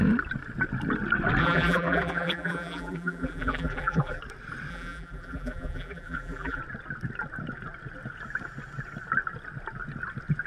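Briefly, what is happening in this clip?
Scuba diver breathing through a regulator underwater.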